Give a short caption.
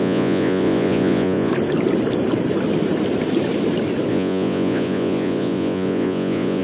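Steady rush of running water, like a stream, with small drips and faint high tinkling tones here and there.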